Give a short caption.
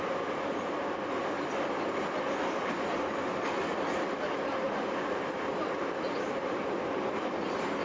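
Moscow Metro 81-717/714 subway train running through the tunnel, heard from inside the car.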